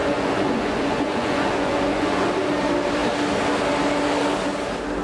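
Vande Bharat Express electric train set standing at the platform, giving off a steady hum of several held tones over an even rushing noise.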